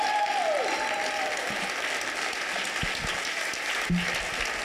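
Audience applauding steadily, with a couple of falling tones in the first second and a brief thump about four seconds in.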